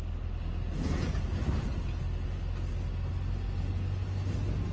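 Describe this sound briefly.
Volvo B5LH hybrid double-decker bus engine pulling hard under full throttle, heard from on board. Its low note climbs and drops as the bus speeds up and changes gear, over steady road rumble, with a few knocks from bumps or rattles.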